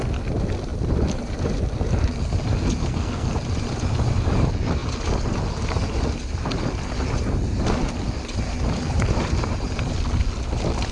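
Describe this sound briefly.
Wind rushing over a chest-mounted action camera's microphone while a full-suspension mountain bike (YT Jeffsy) rides fast downhill, its tyres rolling over dirt and gravel and the frame and drivetrain clattering with frequent sharp knocks over bumps.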